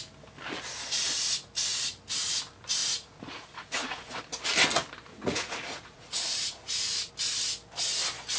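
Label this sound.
spray can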